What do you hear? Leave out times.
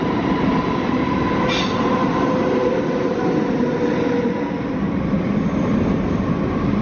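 SBB double-deck S-Bahn train accelerating out of an underground platform.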